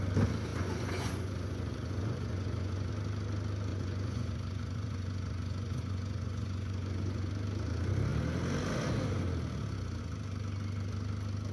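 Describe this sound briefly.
Diesel engine of a BAW Fenix dump truck idling steadily with its tipper body raised.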